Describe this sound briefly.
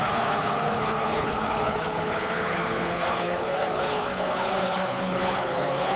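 A field of USRA Tuner class four-cylinder compact race cars running on a dirt oval, several engines revving and easing off at once so their pitches rise and fall over one another.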